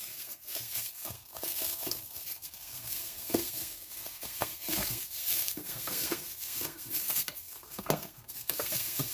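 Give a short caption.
Plastic packaging crinkling and a cardboard box rustling as a battery charger and its clamp leads are unpacked by hand, with scattered sharp knocks and clicks of the clamps and the charger being handled.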